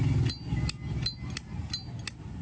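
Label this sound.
engine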